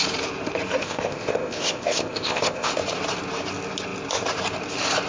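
Guitar potentiometers being pushed and twisted into holes in a cardboard template: cardboard rubbing and scraping with scattered small clicks of the metal parts.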